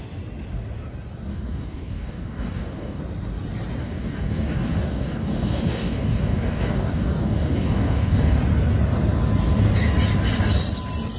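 Double-stack intermodal freight train's loaded well cars rolling past, a steady rumble of steel wheels on rail that builds louder. Near the end there is a brief high squeal of wheels on rail, and then the sound drops off.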